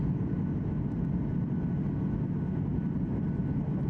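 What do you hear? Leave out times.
Cabin noise of a Boeing 737-800 taxiing: a steady rumble from its CFM56-7B engines, with a faint steady whine above it.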